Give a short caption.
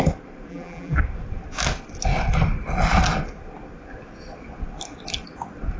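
Scattered short clicks and scrapes.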